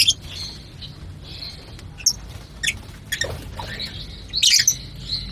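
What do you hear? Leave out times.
A flock of lovebirds (Fischer's and masked) giving short, sharp, high-pitched chirps at irregular intervals, sometimes two or three in quick succession, with quiet gaps between.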